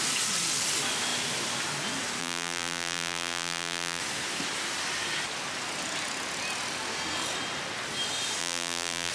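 Battered fritters deep-frying in hot oil: a steady sizzling hiss.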